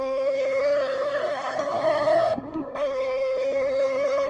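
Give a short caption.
Lexus LFA's 4.8-litre V10 accelerating hard from first gear up to fifth.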